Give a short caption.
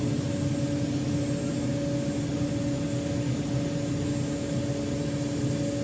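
Water taxi's engine running at a steady cruise: a constant hum over an even rushing noise, with no change in speed.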